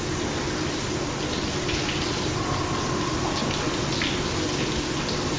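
Shower running, a steady spray of water.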